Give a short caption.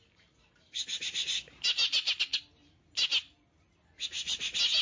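Caged greater green leafbird (cucak ijo) singing loud bursts of rapid, sharp repeated notes, a dozen or so short bursts with brief pauses between them.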